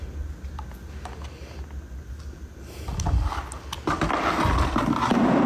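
A lampshade being handled and turned over on a tiled floor. Rustling and scraping grow from about two and a half seconds in and are loudest near the end, with a few light clicks, over a low steady rumble.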